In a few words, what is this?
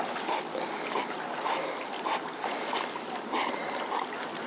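dog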